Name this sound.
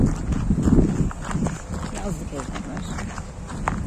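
footsteps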